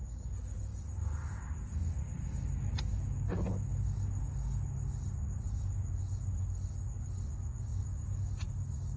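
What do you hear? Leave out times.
A steady high chirring of summer insects fills the garden.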